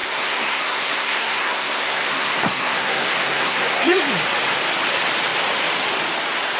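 Small waterfall cascading down a rock face into a pool, a steady rush of falling water. A short low pitched sound rises briefly above it a little past halfway.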